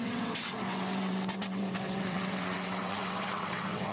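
Subaru Impreza's flat-four engine accelerating hard down the drag strip, its note rising in pitch up to a brief break about half a second in and then running on at a steadier pitch. A steady low engine drone lies under it throughout.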